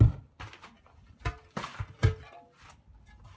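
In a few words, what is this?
dog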